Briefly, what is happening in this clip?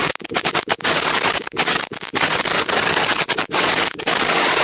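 Nitromethane-fuelled funny car's supercharged V8 running during a pit warm-up. It comes through as a harsh, distorted crackle that cuts out briefly again and again.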